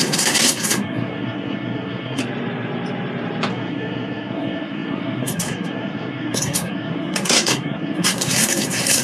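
Metal rotisserie spit and forks clinking and rattling as the pork tenderloin is pushed off them onto aluminium foil, with a sharp clack about seven seconds in and rustling handling of the foil around it.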